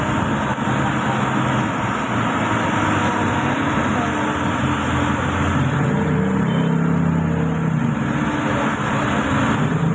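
Engine and road noise heard from inside a moving vehicle, loud and steady, with an engine note that rises and strengthens about five and a half seconds in and again near the end.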